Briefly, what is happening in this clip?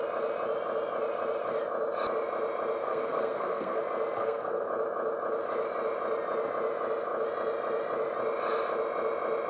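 Small electric hydraulic pump of a LESU RC roll-off truck's crane running steadily with a constant whine while the hydraulic grab is worked. A few brief louder blips rise over the whine.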